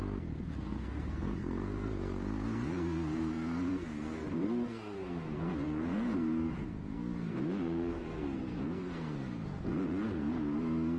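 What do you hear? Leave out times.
Motocross bike engine, heard from on board, revving up and dropping back over and over as the rider accelerates, shifts and rolls off around the track.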